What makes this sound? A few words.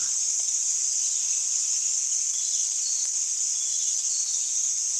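insects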